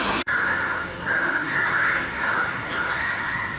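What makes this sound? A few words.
crow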